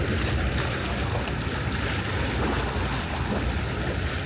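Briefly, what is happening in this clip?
Harbourside ambience: wind on the microphone and washing water over a steady low rumble, with no clear single event standing out.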